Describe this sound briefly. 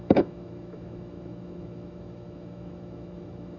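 A few light clicks and knocks of small objects being handled at a table.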